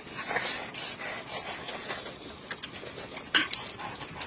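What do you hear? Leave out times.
Close-miked eating sounds from two people: slurping and blowing on hot soup and chewing, with many short wet mouth clicks and now and then a clink of chopsticks on glass bowls.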